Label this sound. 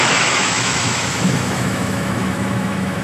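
excavator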